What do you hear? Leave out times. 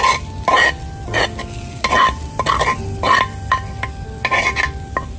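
A spoon scraping chopped greens off a clay plate into a hot metal wok, with about a dozen sharp knocks, several leaving a short ringing tone. The greens sizzle as they hit the oil in the wok.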